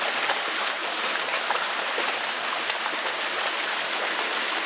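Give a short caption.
Water in a koi holding tank rushing and splashing steadily, its surface churned by aeration and the crowding fish, with small splashes dotted through.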